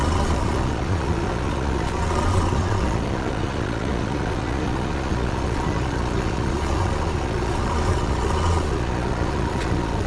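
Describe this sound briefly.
JCB backhoe loader's diesel engine running steadily while it works, a constant low drone.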